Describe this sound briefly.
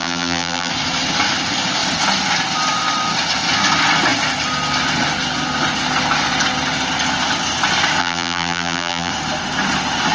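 Bobcat T870 compact track loader's diesel engine running hard while its 50-inch two-speed Bobcat forestry mulcher drum spins, its knives grinding through brush and small pines: a dense, steady, loud mechanical din with scattered sharp hits from wood striking the cutter.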